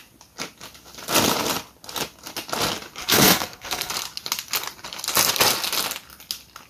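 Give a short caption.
Clear plastic bag crinkling and rustling in irregular bursts with short pauses between them as it is handled.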